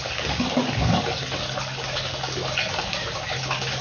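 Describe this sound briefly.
Water running steadily, a continuous hiss, with scattered knocks and clinks of kitchen things being picked up and set down on a tiled counter.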